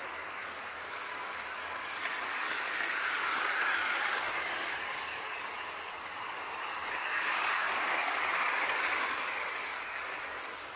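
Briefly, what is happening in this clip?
00 gauge model trains running round a layout.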